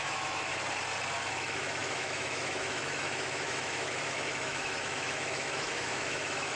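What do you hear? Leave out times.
IMT 542 tractor's diesel engine running steadily at about 1800 rpm under ploughing load in first gear, heard from inside the cab.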